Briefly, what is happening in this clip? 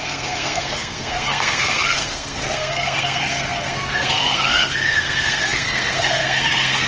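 Electric motor and drivetrain of a radio-controlled rock crawler truck whining as it climbs, the pitch rising and falling with the throttle.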